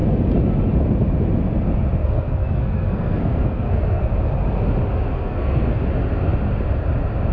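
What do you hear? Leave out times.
Steady low rumble of a car driving: road and engine noise, with a faint steady hum on top.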